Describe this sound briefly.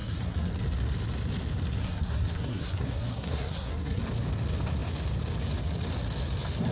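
Heavy rain beating on a car's roof and windshield, heard from inside the cabin, over the steady low rumble of the car driving on a wet dirt road.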